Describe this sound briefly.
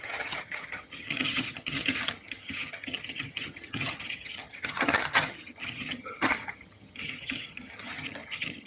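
A thin plastic bag crinkling and rustling as it is handled and small blue RJ45 connector boots are shaken out of it, with light clicks as the boots are sorted.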